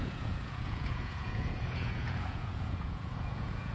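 Motorcycle engine running steadily while riding, a continuous low rumble.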